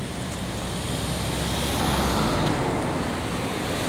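Outdoor background rumble and hiss, swelling about two seconds in and easing off again.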